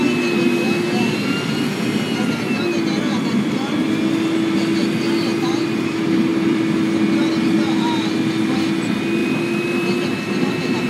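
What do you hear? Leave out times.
Cotton module truck running while loading a module onto its tilted bed.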